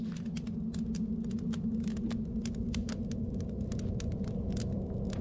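Fire heating a pot of water: a steady low rumble with rapid crackling clicks.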